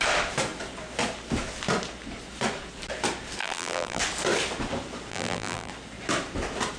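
A hacky sack being kicked back and forth on a hard floor: irregular soft thuds and shoe scuffs, a few a second, with a longer rustling hiss about four seconds in.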